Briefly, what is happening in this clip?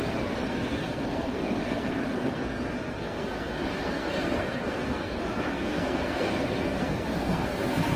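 Steam train hauling wooden passenger carriages passing through a station.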